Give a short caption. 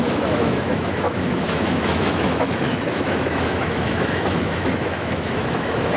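Freight train of autorack cars rolling past close by: a steady rumble with the clickety-clack of wheels over the rail joints. A few brief, faint wheel squeals.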